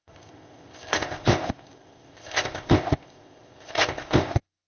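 A hit replayed three times in a row: each replay has two sharp smacks about a third of a second apart over faint room hiss, and each cuts off abruptly.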